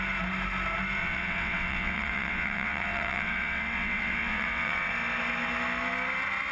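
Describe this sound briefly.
Onboard sound of an inline-four sportbike engine at speed. Its pitch sweeps down and up with the revs.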